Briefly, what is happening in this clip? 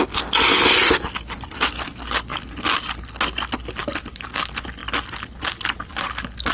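Close-miked eating of spicy buckwheat noodles (bibim makguksu).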